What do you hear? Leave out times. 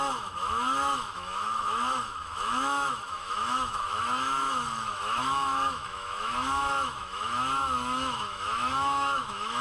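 Arctic Cat M8000 snowmobile's 800cc two-stroke twin engine revved up and down again and again while riding in deep snow, each blip of the throttle a quick rise and fall in pitch.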